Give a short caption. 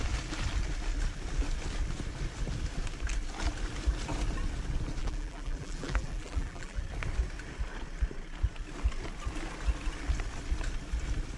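Off-road trail motorcycle running along a rough dirt track, with wind buffeting the microphone and sharp knocks from the bumpy ground.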